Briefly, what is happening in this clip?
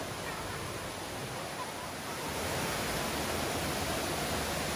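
Steady rush of water falling from the mall's Rain Oculus, the glass ceiling bowl that pours a waterfall into the indoor canal pool below.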